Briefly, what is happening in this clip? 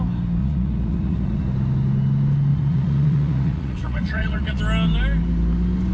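Cummins ISX diesel engine of a 2008 Kenworth W900L truck running under load, heard from inside the cab.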